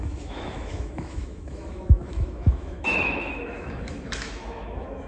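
Three dull, low thumps in quick succession about halfway through, the first the loudest, over faint room noise.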